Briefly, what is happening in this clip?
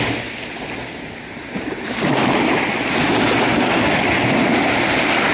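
Small waves breaking and washing up on the beach.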